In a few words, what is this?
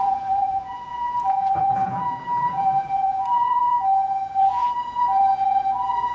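ambulance siren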